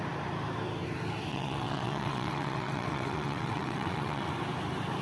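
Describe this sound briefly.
A steady engine drone with a dense hiss over it, running evenly without change.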